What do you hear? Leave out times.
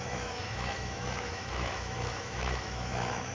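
Electric Align T-Rex 600 RC helicopter flying aerobatics: a high motor and gear whine that wavers in pitch with the load, with the rotor blades whooshing through flips and rolls.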